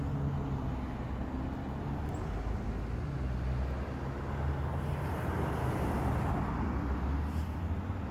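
Street traffic: a car's engine humming low and steady, with a passing car swelling to the loudest point about six seconds in.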